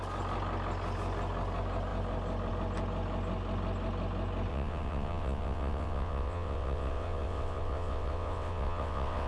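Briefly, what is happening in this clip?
Ford Power Stroke 7.3-litre turbo-diesel V8 idling steadily.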